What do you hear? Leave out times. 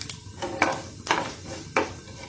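Whole spices tempering in hot oil in a nonstick pan while a wooden spatula stirs them.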